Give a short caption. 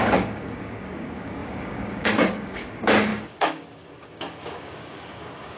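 Hard plastic knocks and clicks from a split air conditioner's indoor unit as its hinged front panel is handled and pressed shut.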